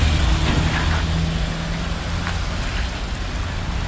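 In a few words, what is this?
truck engine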